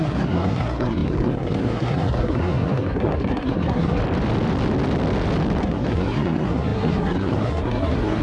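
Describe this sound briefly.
Aerolite 103 ultralight in flight: its two-stroke pusher engine running steadily under heavy wind rush on the open-cockpit microphone, at an even level throughout.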